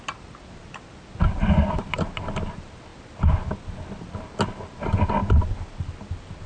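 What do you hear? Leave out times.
Gloved hands handling a vintage Tonka pressed-steel toy truck on a carpeted bench: scattered light clicks and knocks as the front grille is worked free.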